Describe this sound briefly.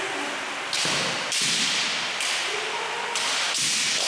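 Bamboo shinai cracking against each other and against armour in a kendo bout.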